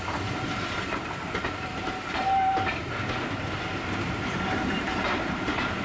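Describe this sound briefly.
Railway passenger coaches rolling past over a small steel underbridge, wheels clicking rhythmically over the rail joints under a steady rumble. A few short high-pitched tones sound through it.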